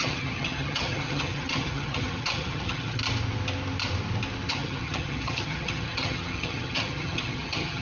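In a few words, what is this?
power press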